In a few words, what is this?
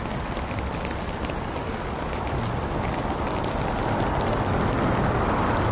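rain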